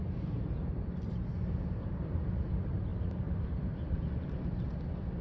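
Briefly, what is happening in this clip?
Steady low rumble of a freight train's last cars rolling away into the distance, with wind buffeting the microphone.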